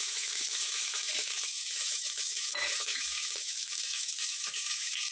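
Sliced onions sizzling as they fry in hot mustard oil with whole spices in an aluminium pressure cooker, a steady high hiss. A single sharp knock about two and a half seconds in.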